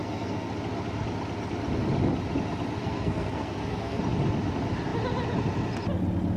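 Pickup truck engine running at idle, a steady low hum. About five and a half seconds in, the sound changes abruptly to a steadier, deeper hum.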